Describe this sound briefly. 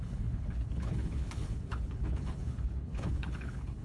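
Engine and road noise heard from inside a moving minibus.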